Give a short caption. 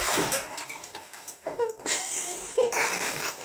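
Bath water splashing and sloshing as a toddler crawls and paddles through a shallow tub.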